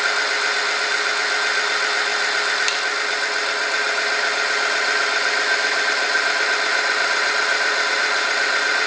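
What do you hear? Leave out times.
Oil-film friction test machine running steadily.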